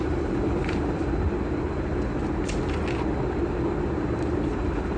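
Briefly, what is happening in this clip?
Pages of a hardbound book turned by hand, a few brief papery rustles, over a steady low hum.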